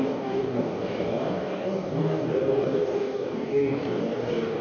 Recordist: Tamar Elene Tsertsvadze
Description: On a sunny day inside the church. Ceremony of Christening. Recorded with ZOOM H2N Handy Recorder.